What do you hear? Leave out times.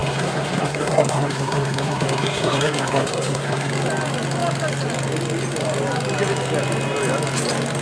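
Crowd chatter over the constant, unchanging drone of an engine running at a steady speed.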